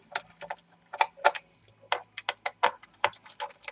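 Small, sharp, irregular clicks and taps of fingers handling laptop motherboard parts while unplugging the fan cable connector. The clicks come faster after about two seconds.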